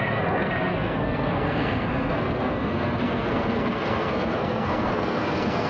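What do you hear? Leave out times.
Jet noise from the Embraer KC-390's two IAE V2500 turbofans as the aircraft flies overhead.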